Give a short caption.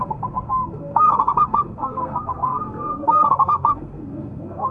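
Zebra dove (perkutut) cooing.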